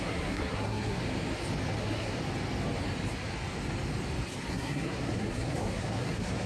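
Jet airliner cabin noise on descent: the steady low roar of the engines and airflow heard from inside the passenger cabin.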